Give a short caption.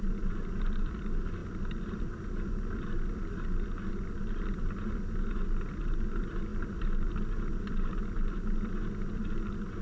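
Steady low rumble of a ride along paved paths: tyre and wind noise picked up by a camera mounted on the moving vehicle.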